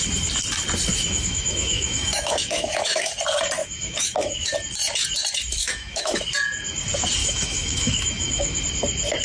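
A metal spoon scraping and tapping against a stainless-steel mixer-grinder jar as ground spice mix is knocked out of it, giving irregular clinks and knocks. A steady hiss with a faint high whine runs underneath.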